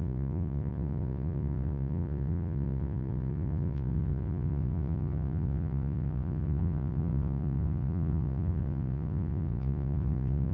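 Steady drone of a car driving on a highway, heard inside the cabin: tyre and engine noise, low and even throughout.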